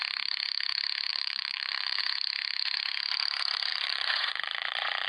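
Small engine running steadily at high speed, heard thin and tinny with no bass and a fast, even buzz of pulses.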